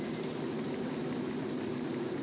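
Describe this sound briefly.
Steady woodland ambience: a constant high-pitched insect trill over a steady low rushing noise.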